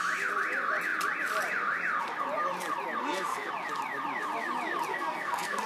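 Car alarm sounding. A fast up-and-down warble changes about one and a half seconds in to rising sweeps repeated about four times a second.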